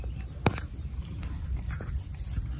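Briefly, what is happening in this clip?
Straight razor scraping stubble through shaving cream in short strokes on the chin and upper lip.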